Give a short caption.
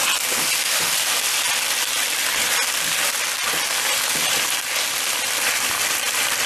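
Chicken and onion stir fry sizzling steadily in a frying pan with sauce, turned with a silicone spatula.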